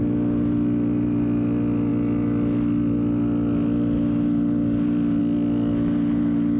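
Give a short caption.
Small 125 cc single-cylinder mini motorcycle engine running at a steady cruising speed, holding one even note throughout.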